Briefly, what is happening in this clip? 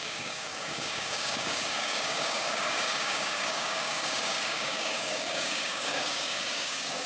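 Steady hiss of steam venting at the front cylinders of a small steam locomotive as it moves slowly forward.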